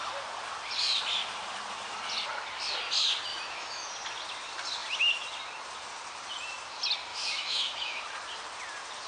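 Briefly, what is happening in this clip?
Babblers calling.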